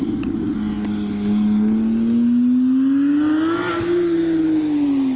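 Porsche 911 GT3 RS's naturally aspirated flat-six accelerating past: the engine note climbs in pitch to a peak about four seconds in as the car goes by, then drops away.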